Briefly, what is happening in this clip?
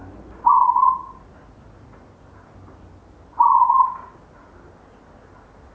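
Caged zebra dove (perkutut) cooing.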